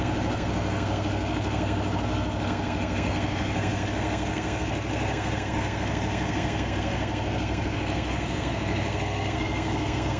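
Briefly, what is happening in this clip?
The sand-suction dredge's deck-mounted engine running steadily, driving the sand pump as it discharges a stream of sand and water.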